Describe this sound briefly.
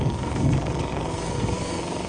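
Electric pressure washer's pump motor running steadily with a constant hum, while its lance sprays water against a rendered wall.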